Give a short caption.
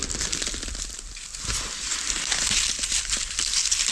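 Dry leaf litter rustling and crackling as a wild mushroom is pulled from the forest floor and its stem trimmed with a knife.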